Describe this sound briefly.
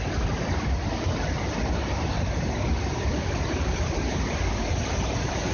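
Loud, steady rushing noise with a heavy low rumble and no clear tone, the kind picked up outdoors over open floodwater.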